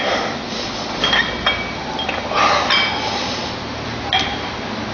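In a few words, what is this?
dumbbell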